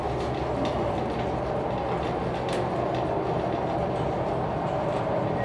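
Schindler hydraulic elevator car travelling between floors: a steady mechanical rumble with a low hum.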